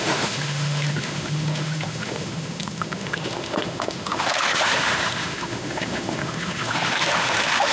Costabela, Rijeka, walking on beach
walking on beach.
recording setup: M/S (Sony stereo condenser via Sony MD @ 44100KHz 16Bit